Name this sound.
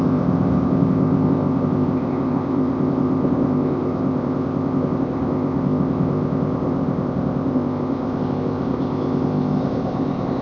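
electric train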